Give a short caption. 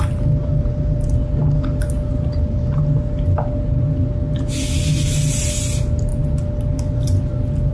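Close-up chewing and mouth sounds of someone eating rice and beans, with small clicks of a plastic fork scooping from the plate.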